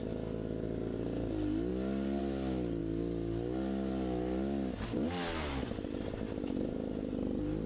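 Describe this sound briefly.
Dirt bike engine being ridden, its pitch rising and falling again and again as the throttle is opened and closed, with a few brief sharp clacks.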